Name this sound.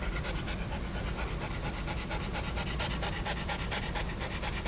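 dog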